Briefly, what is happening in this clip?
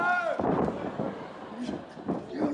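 Pro wrestling match audio: voices calling out, with several heavy thuds and slams of wrestlers hitting the ring mat.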